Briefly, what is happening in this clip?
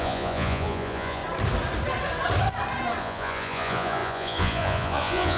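Basketball game sounds echoing in a gym: the ball bouncing on the floor in repeated thuds, short high sneaker squeaks, and players' voices calling out.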